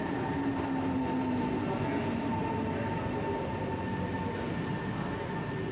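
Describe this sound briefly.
SMRT C151 metro train arriving and braking to a stop at a platform: a motor whine falling in pitch as it slows, over a steady rumble of wheels on rail.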